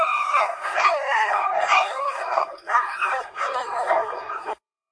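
A pack of harnessed sled dogs barking, yipping and howling all at once, the eager din of a team waiting to run. It cuts off abruptly near the end.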